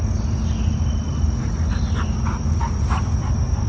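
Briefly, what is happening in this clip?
Outdoor ambience.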